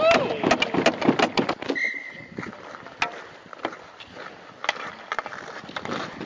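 Ice-hockey skates scraping and carving on outdoor ice, with sharp clacks of sticks and puck throughout. A voice shouts at the start, and a brief high whistle sounds about one and a half seconds in.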